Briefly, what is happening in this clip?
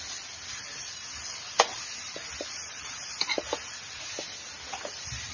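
Chicken frying in a pan over a wood fire: a faint sizzle, with a few sharp clicks of the spatula against the pan.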